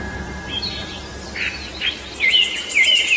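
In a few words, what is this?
birds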